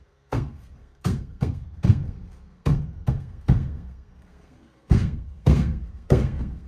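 A wooden window sill being knocked down into place: about a dozen heavy, solid thuds in three quick runs, each with a short ring.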